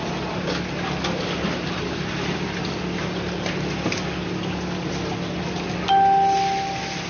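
A metal basin strikes something about five and a half seconds in and rings out with a clear, bright tone that dies away over about a second. Under it a machine hums steadily and water trickles.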